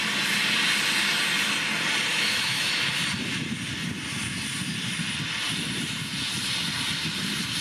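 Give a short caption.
Airbus H145 helicopter turning its rotor on the ground.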